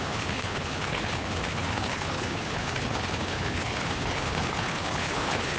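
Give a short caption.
Steady heavy rain.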